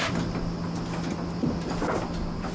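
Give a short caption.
A tall rack of cube storage units on heavy-duty wheels being pulled out of a tight wall recess: the unit knocks and bumps against the surrounding frame, and the wheels roll and scrape across the floor.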